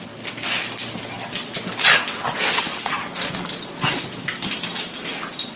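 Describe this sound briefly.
Miniature schnauzers scuffling over a plush stuffed toy.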